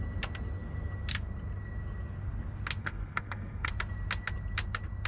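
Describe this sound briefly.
Thin plastic bottle of gasoline, held upside down in the carburettor, crackling and popping in irregular sharp clicks, some in quick pairs, as the fuel drains down into the carburettor. A steady low rumble runs underneath.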